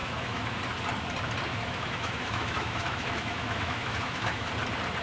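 HO scale model train, two diesel locomotives pulling refrigerator cars, rolling along the track: a steady running rattle with faint irregular clicks of wheels over the rail.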